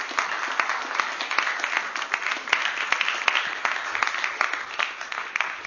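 Audience applauding: many hands clapping steadily, thinning slightly near the end.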